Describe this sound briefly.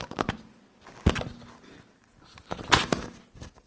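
Several bursts of knocking and rustling.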